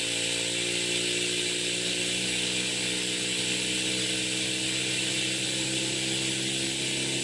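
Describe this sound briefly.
Homemade acrylic pneumatic power graver, its piston oscillating: a steady buzz over a high hiss.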